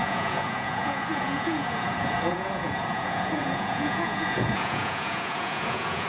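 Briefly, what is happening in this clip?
LMS Black Five 4-6-0 steam locomotive standing at a station platform, with steam hissing steadily from it and people talking nearby.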